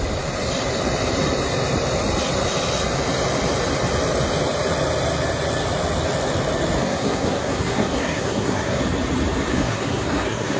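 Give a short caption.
Pratt & Whitney PT6A turboprop engines of Air Tractor AT-802F Fire Boss water bombers running steadily on the ramp, a constant propeller-and-turbine noise with a faint steady whine.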